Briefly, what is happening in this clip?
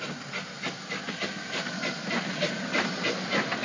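LBSC A1X Terrier 0-6-0 tank steam locomotive approaching and passing close by: regular exhaust chuffs early on give way to a steady steam hiss that grows louder as it nears.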